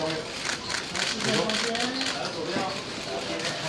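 Indistinct chatter from a crowd of press photographers, with many quick camera-shutter clicks scattered through it.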